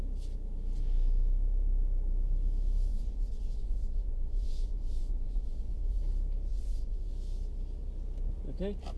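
A car's engine running and a low rumble heard from inside the cabin as the car is driven slowly through a turn in the road, getting louder about a second in.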